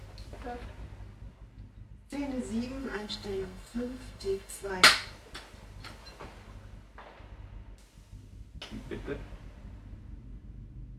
Buchforst, Köln, Deutschland - Cologne, Buchforststraße 102, movie set
Inside a small living room of a rentable flat during the shot of a movie. The voice of the editor and his time, then the silence of the team, while the actors perform the last take of the day. Finally the sound of the team applause.
soundmap nrw - social ambiences, art spaces and topographic field recordings
Deutschland, European Union, 11 July, 18:00